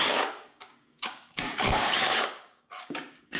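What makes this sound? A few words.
impact driver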